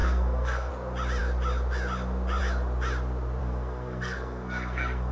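Crows cawing repeatedly, about ten short calls, over a steady low drone.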